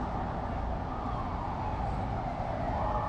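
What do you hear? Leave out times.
Emergency-vehicle siren, apparently from a police van on the street, sounding over steady city street noise. It moves between slow rising-and-falling wails and a fast warble.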